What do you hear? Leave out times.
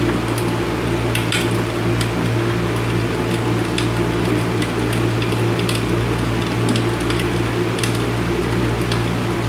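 Fireplace crackling: sparse, irregular pops and ticks over a steady low hum.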